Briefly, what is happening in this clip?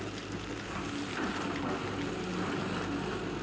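Tracked hydraulic excavator's diesel engine running steadily while digging trench spoil, with a few sharp clanks and scrapes of the bucket on rock and gravel.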